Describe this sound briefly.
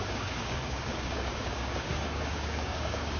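Small garden waterfall running over rocks: a steady rushing of water, with a low rumble underneath.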